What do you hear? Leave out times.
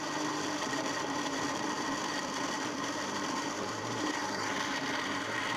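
Ramtoms electric blender switched on.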